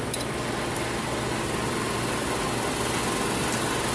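Steady background hum and hiss of room tone, with one light click just after the start.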